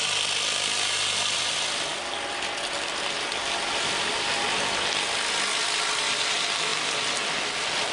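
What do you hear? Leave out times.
High-pressure washer running with a Kärcher FR 50 rotary surface cleaner: the hiss of its spinning water jets striking the paving under the hood, over the steady hum of the washer's motor and pump.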